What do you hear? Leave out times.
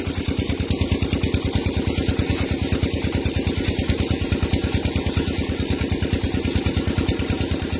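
A small engine running steadily, an even fast chugging that does not let up.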